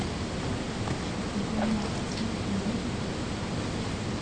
University of Colorado Boulder, Regent Drive, Boulder, CO, USA - Mac Computer Lab
Typing in the Mac lab next to a printer
14 February, 04:39